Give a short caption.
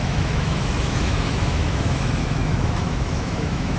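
Steady roadside traffic noise.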